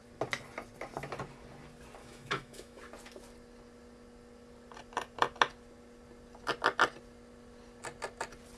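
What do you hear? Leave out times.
Pine boards handled and set down on a wooden workbench.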